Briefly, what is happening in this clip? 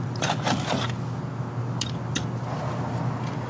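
Irregular scraping and short knocks of digging around a sprinkler head that sits too high, to lower it, over a steady low hum.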